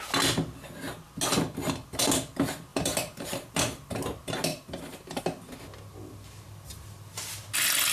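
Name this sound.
water tap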